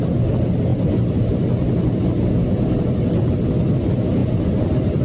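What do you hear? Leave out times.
BMW M3 E92's 4.0-litre V8 running at high revs in top gear at well over 300 km/h, heard from inside the cabin as a steady engine drone under heavy wind and road noise. There is one upshift from sixth into seventh gear.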